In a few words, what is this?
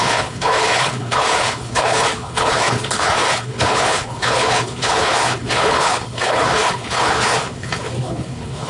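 hairbrush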